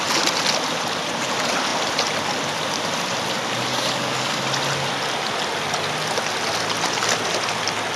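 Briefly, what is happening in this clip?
Fast river water rushing over rocks in rapids, a steady loud rush.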